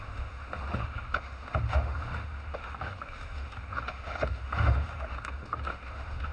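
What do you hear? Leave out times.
Water rushing and splashing along the hull of a racing kayak under way, over a steady low wind rumble on the microphone, with a few sharp ticks.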